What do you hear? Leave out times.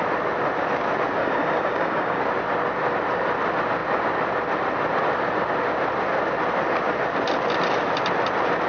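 Truck cab noise at cruising speed.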